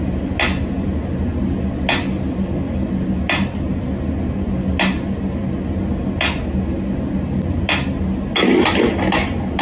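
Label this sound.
metronome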